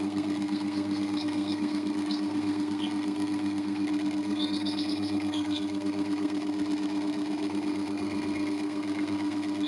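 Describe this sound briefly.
Young chicks peeping.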